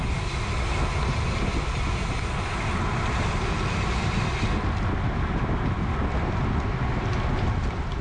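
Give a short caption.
Wind buffeting the microphone of a camera on a bicycle ridden at race speed: a steady, loud rush of low noise with no breaks.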